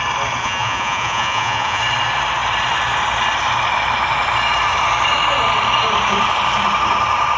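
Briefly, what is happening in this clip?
HO-scale model diesel locomotives passing, their ESU LokSound sound decoders playing a steady diesel engine drone for a GE ET44AC and an EMD SD70MAC, growing slightly louder.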